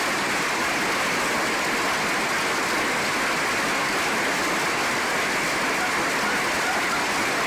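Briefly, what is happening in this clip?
Hailstorm: hailstones pelting down steadily on the lawn and the roof overhead, a loud, even roar that does not let up.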